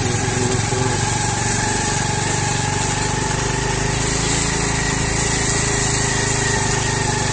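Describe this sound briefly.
Motorcycle engine running as the bike rides along at low speed.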